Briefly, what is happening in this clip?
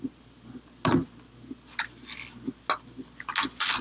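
Scattered clicks, crinkles and taps of hands handling paper flowers in their plastic packaging and a pair of scissors on a worktable.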